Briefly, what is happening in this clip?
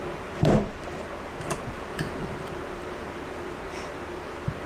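Slip-on metal tub spout being pushed over a copper pipe stub and against the shower surround wall: a few small clicks and knocks.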